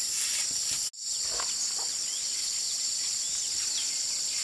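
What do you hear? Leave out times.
Steady high-pitched insect chorus.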